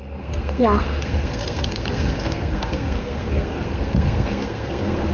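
Wrapping paper crinkling and rustling as a small present is unwrapped by hand close to the microphone, with scattered little crackles.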